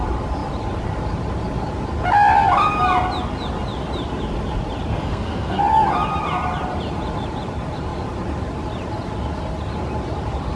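Common cranes trumpeting from a nearby field: a loud bout of bugling calls about two seconds in, and a shorter one about five and a half seconds in.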